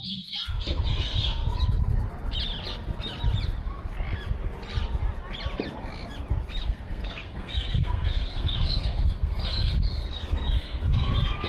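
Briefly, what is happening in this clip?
Many small birds chirping continuously.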